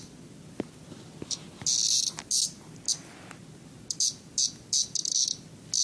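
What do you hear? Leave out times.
Cicada giving short, buzzy distress squawks in irregular bursts, about fifteen of them, as it struggles after being caught by a cat.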